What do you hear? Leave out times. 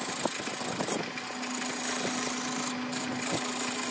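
Wood lathe running with a steady hum while a turning tool cuts the spinning epoxy-resin and bamboo-root blank, giving a continuous scraping hiss that swells and eases as the cut varies.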